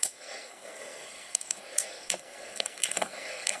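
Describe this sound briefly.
Steel lock pick and tension wrench working the pins in the keyway of a Yale 50mm brass padlock: irregular sharp metallic clicks, a few much louder than the rest.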